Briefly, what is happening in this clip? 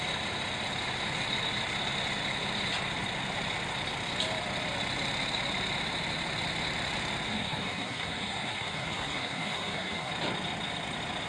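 Diesel engine of a heavy-haulage truck tractor running steadily at low revs as it creeps along, pulling a long trailer loaded with a prestressed concrete beam. A steady high-pitched whine sits over the engine hum.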